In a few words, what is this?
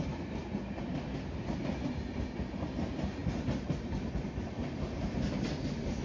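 train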